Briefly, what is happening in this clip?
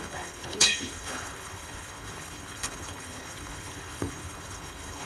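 Chicken wings sizzling steadily in sauce in a stainless steel pan.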